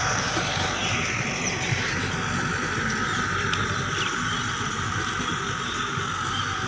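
A distant farm tractor's engine running steadily as it tills the field.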